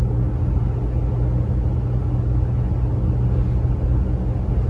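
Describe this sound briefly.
A steady low rumble with a faint hiss over it, unchanging throughout.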